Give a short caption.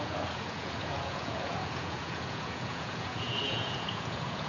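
Steady rush of running water in a koi pond, with faint voices in the background.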